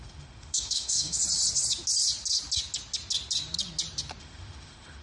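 A bird chirping in a rapid run, about six short high-pitched chirps a second. It starts about a second in and fades out near the end.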